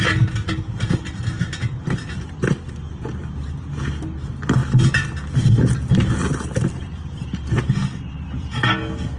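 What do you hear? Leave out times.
Steel bar of a Vevor manual tire changer clanking and scraping against a rusty truck wheel and tire as the bead is worked off.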